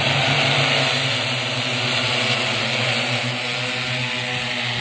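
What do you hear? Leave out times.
Multirotor agricultural spraying drone's rotors humming steadily as it flies low over a field, spraying.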